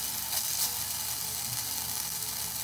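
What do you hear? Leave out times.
Hot oil and chilli-garlic mixture frying in a pan under freshly added boiled rice: a steady sizzle, with a few light clicks.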